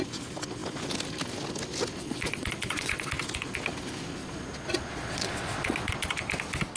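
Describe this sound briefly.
Camp cookware being handled.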